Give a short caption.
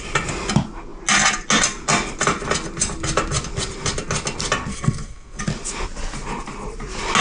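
Hand screwdriver tightening the screws that hold a ceiling fan's metal trim piece: a run of small irregular metallic clicks, scrapes and light rattles.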